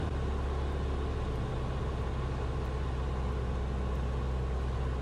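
Steady drone of a single-engine light aircraft's piston engine and propeller, heard inside the cabin in level flight.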